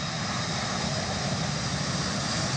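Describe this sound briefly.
Airbus A330 jet engines on the landing rollout.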